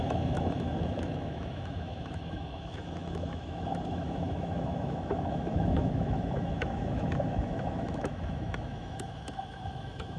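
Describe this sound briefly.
Floodwater draining down a street storm drain, a low steady rush with scattered small clicks.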